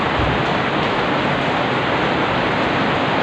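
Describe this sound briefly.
Steady rain falling on the wet street and surfaces outside: an even, unbroken hiss that holds the same level throughout.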